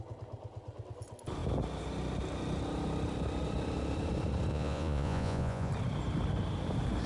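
Motorcycle engine idling with an even pulse. About one and a half seconds in, it gives way abruptly to loud, steady engine and wind noise as the motorcycle rides.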